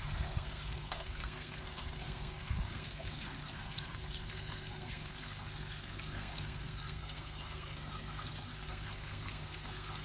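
Water running and trickling steadily over a low hum, with a few small splashes as a hand moves through the water among koi fry in a shallow tub.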